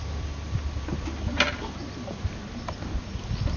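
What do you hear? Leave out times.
Knife slicing a raw potato on a steel plate: irregular sharp taps as the blade cuts through and meets the plate, with a few short rising bird chirps in the background.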